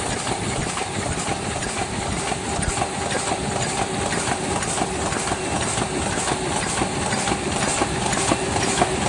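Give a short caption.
Automatic double-crimping paper bowl forming machine running: a steady mechanical hum with an even, rapid rhythm of clacks from its cycling forming mechanism.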